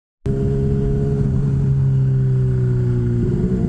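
Sportbike engine running at a steady cruise, heard from the rider's seat, starting abruptly about half a second in. Its pitch sinks slowly and wavers briefly near the end.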